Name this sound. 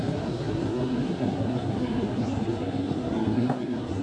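excavator engine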